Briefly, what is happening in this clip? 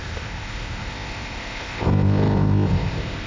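A boat's engines running at speed, with the rush of wind and water over the boat.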